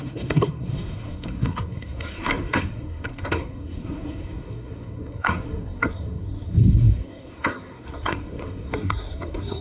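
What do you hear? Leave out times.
Scattered clicks and light metal rattles of sheet-steel desktop case parts being handled and fitted, with a screwdriver working a screw.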